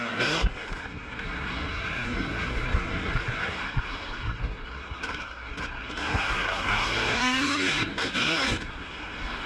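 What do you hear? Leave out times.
Yamaha YZ250 two-stroke single-cylinder motocross engine, ridden hard on a dirt track, revving up and dropping back again and again through the gears. A few sharp knocks come through as the bike goes over bumps.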